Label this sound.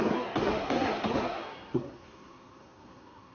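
power drill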